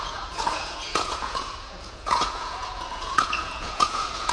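Pickleball paddles striking a hard plastic ball: about half a dozen sharp, hollow pops at uneven spacing, each with a short ringing echo in a large hall. Near the end the hits come about every half second, as in quick volleys at the net.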